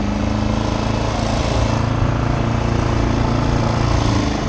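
Small tiller outboard motor running steadily, pushing the skiff along, with water rushing along the hull. It starts abruptly and eases slightly near the end.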